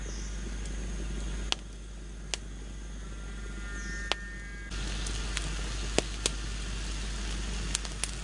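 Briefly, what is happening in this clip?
Open wood fire crackling, with frequent sharp pops from the burning branches.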